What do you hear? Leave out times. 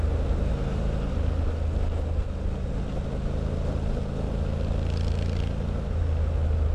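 Triumph Street Scrambler's 900 cc parallel-twin engine running at cruising speed through a Zard aftermarket exhaust, its note rising and falling a little with the throttle, over steady wind rush.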